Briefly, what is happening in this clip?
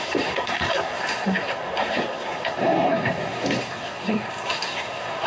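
Scattered clicks and knocks of someone moving about a small fishing boat and handling rods and a landing net, over a faint wash of water against the hull.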